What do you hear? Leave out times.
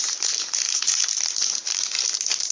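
Foil wrapper of a Pokémon booster pack being crinkled and torn open by hand, in bursts of crackling with short pauses.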